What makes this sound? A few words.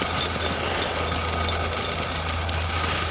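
ambient noise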